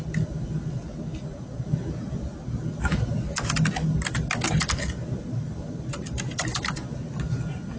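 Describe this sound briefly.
Typing on a computer keyboard: quiet keystroke clicks in several short bursts, with pauses between them.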